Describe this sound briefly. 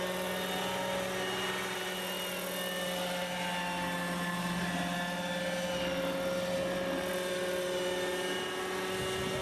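Radio-controlled scale Agusta A119 Koala model helicopter in flight: a steady engine and rotor drone whose pitch wavers a little as it manoeuvres.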